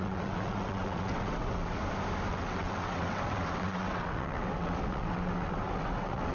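Road noise inside a moving car's cabin: a steady rush of tyre and wind noise with a low steady hum that fades out about three-quarters of the way through.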